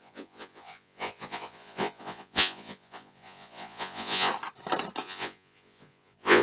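Hands handling a cardboard action-figure box: a string of light scrapes, taps and rustles, with one sharp knock just under two and a half seconds in and longer rustles near the middle and the end.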